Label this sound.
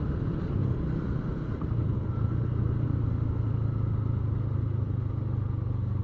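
motorcycle engine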